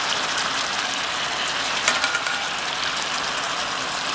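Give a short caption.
Chicken thigh fillets sizzling in hot oil in a frying pan, a steady hiss.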